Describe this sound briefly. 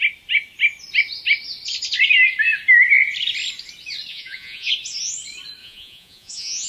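A songbird singing.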